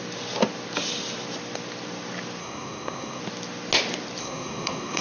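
Copic markers being handled and swapped at a desk: a faint scratch on paper about a second in, then a few sharp plastic clicks, the loudest just before four seconds in.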